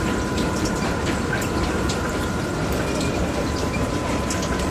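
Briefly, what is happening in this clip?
Steady rushing noise like running water, with a faint steady high tone and scattered small clicks over it.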